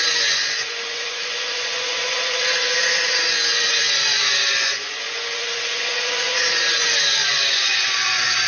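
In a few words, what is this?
angle grinder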